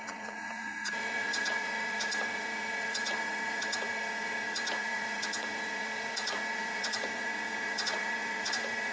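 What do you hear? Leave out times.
Surface grinder running, its abrasive wheel grinding an angle onto a metal part.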